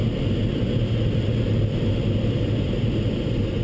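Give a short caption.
Steady rush of air past the cockpit of a Mini Nimbus sailplane in unpowered gliding flight, a constant low-pitched noise that stays level throughout.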